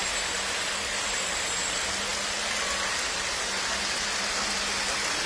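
Steady rushing hiss of an indoor swimming pool hall, with a faint low hum that stops about five seconds in.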